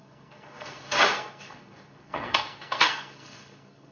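Kitchen clatter from items handled on a counter: three short knocks and rattles, the loudest about a second in, two more around two and a half and three seconds, over a faint steady hum.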